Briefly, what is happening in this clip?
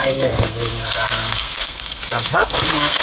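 A man talking, with a few scattered sharp knocks.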